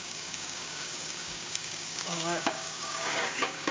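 Beef burger patties sizzling on a hot charcoal grill grate, a steady frying hiss. From about halfway through, a few short, louder pitched sounds with several tones rise above it.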